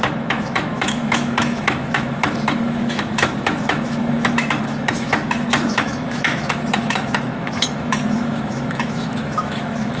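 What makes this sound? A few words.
metal tapping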